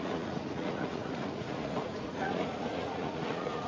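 Handheld butane kitchen torch flaming with a steady rushing hiss, over a background of market clatter.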